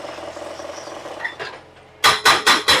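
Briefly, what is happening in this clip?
Excavator-mounted hydraulic breaker hammering concrete.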